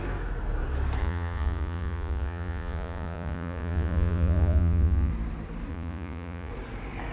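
City street traffic, with a minibus engine passing close by: a low rumble that is loudest about halfway through, then eases off.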